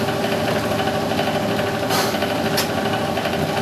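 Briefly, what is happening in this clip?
Steady mechanical hum with several held tones from a running wall-mounted split air conditioner, with a few faint clicks.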